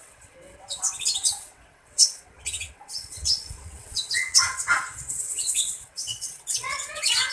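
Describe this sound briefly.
Small caged konin ijoan (kolibri ninja) songbird calling.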